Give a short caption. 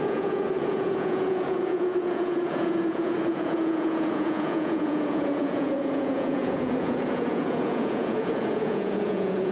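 Moscow Metro trains running along the platform: a loud, steady rumble of wheels on rail with an electric motor whine that falls slowly in pitch, several times over, as trains slow down.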